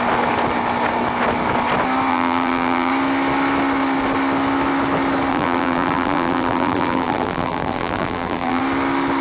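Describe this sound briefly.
Motorboat engine running under load while towing, over the rush of wind and water.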